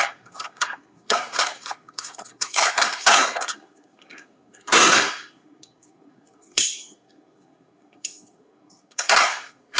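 Clicks and knocks of small objects being picked up and set down on a tabletop. The loudest is a longer, noisier hit about four and a half seconds in.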